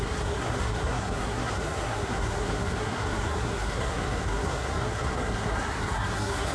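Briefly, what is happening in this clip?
Steady low rumbling hum with a faint high tone, the kind of noise a bench fan or blower makes.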